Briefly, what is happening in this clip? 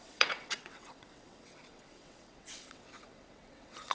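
A few light clicks and taps of a plastic measuring cup and utensils against bowls as semolina is measured out.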